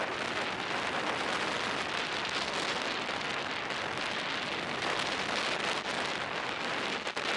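Steady, loud rush of wind buffeting the microphone of a camera carried downhill on skis or a snowboard.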